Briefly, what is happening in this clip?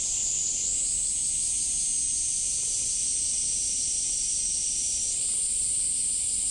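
A steady, high-pitched insect chorus that shifts in pitch a few times, over a low rumble.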